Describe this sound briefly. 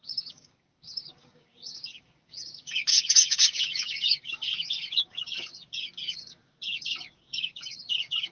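A flock of budgerigars chirping, short high chirps repeated throughout, swelling into dense stretches of chattering several times.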